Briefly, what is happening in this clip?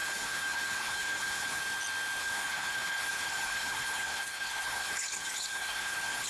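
Chicken pieces deep-frying in hot oil in an aluminium karahi: a steady sizzle with scattered small crackles. A steady high-pitched whine runs underneath.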